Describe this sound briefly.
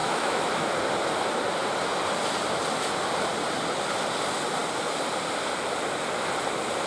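Ocean surf: waves breaking and washing ashore in a steady, continuous rush.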